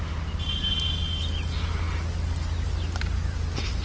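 Outdoor ambience: a steady low rumble with a short high bird trill about half a second in and a few brief bird chirps near the end.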